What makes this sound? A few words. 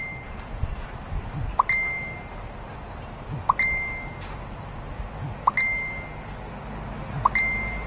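ding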